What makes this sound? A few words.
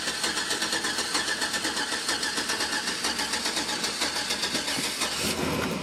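engine starter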